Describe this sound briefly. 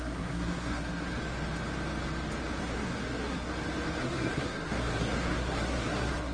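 Steady engine and road noise from inside a moving city bus cabin, with the engine note shifting a few times as the bus changes speed.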